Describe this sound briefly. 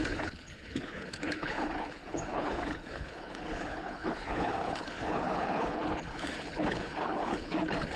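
Mountain bike riding a dirt trail: tyres rolling and scraping over dirt and rocks, with the bike rattling and clattering over bumps.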